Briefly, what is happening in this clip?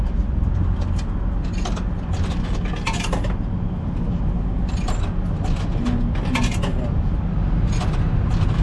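Coins clinking into the slot of an old ramen vending machine.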